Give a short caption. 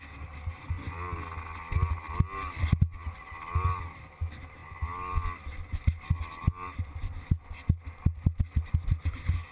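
Small youth dirt bike engine running on a bumpy sand trail, its pitch rising and falling as the throttle is opened and backed off, with wind buffeting the microphone and knocks from the bumps.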